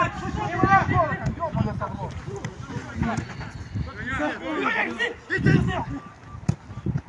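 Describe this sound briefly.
Footballers shouting and calling to each other mid-play, with the patter of running feet and knocks of the ball on the pitch.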